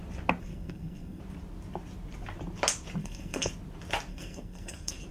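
Borax-activated glue slime being kneaded and pulled between the hands, making faint, irregular sticky clicks and pops, the loudest about two and a half seconds in.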